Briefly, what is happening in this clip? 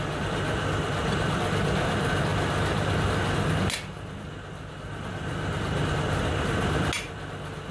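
Steel-forging tool working the veins into a hot steel leaf on an anvil.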